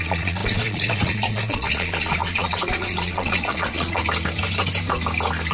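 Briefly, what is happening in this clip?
A martini being strained from a stainless steel cocktail shaker into a glass: a thin stream of liquid trickling and splashing into the glass.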